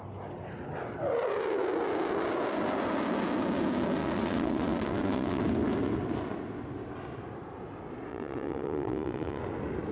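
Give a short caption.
Jet noise from an F-35A's single Pratt & Whitney F135 afterburning turbofan during demonstration passes.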